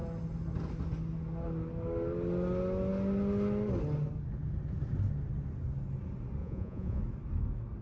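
Mercedes-AMG car engine heard inside the cabin, running steadily, then accelerating with its pitch rising until it drops sharply at an upshift a little after three and a half seconds in. After the shift it settles into steady running under road noise.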